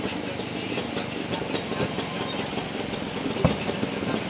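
Distant fireworks bursting: one sharp, low boom about three and a half seconds in, over a steady rumble of background noise.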